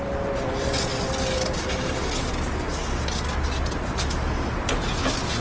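Scissors snipping through paper a few times, with paper handling, over a steady low hum.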